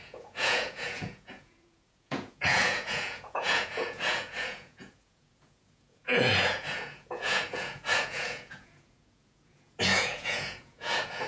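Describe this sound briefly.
A man's heavy, forceful breathing under strain.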